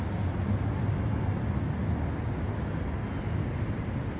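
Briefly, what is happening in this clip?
CAF Urbos 100 tram running, a steady low rumble of wheels on rail and traction equipment.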